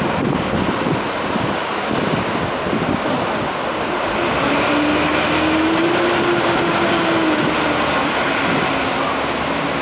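Road traffic crossing a city intersection: a city bus drives across, its engine hum rising and then falling through the middle, with cars and a pickup truck passing. A couple of knocks sound about half a second in.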